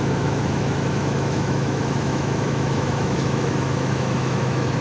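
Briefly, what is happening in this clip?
Diesel engine of a brick-loaded Thaco dump truck running as it drives slowly, a loud steady low hum.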